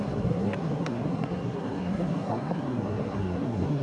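Diesel locomotives of an approaching CN freight train running in the distance, a steady low drone with a few faint clicks.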